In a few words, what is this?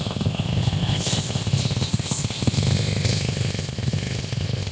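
engine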